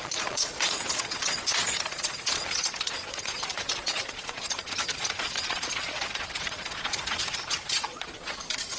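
Horse-drawn carriage moving along a street: an irregular clatter of hooves mixed with people's footsteps, loudest in the first two seconds.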